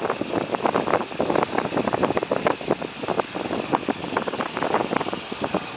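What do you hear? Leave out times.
Small outboard motor running slowly on an open skiff, with choppy water knocking and splashing irregularly against the hull.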